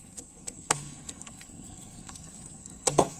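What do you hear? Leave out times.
Scattered sharp wooden knocks and clicks of bamboo being handled.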